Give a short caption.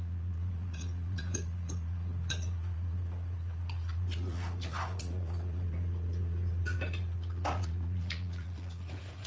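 Scattered light clinks and scrapes of spoons and forks on plates and serving dishes while people eat, over a steady low hum.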